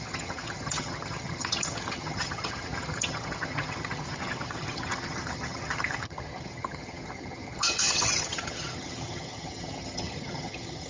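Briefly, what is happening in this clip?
Batter-coated bread slice (bread pakoda) deep-frying in hot oil in a steel pan.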